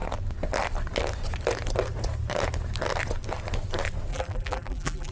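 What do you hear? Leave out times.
Close-miked chewing of a mouthful of edible chalk and Turkestan clay: soft, dense crunching and crackling as the dry clay breaks up between the teeth, over a low steady hum.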